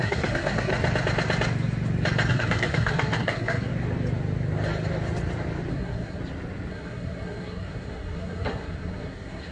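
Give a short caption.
A motor vehicle engine running close by.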